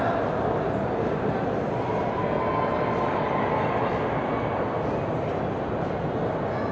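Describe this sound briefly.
Crowd hubbub in a large indoor track hall: many overlapping voices of spectators and athletes talking and calling out, steady throughout.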